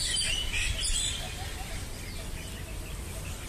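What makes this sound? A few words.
bird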